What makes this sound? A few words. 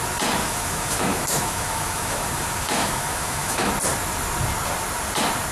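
click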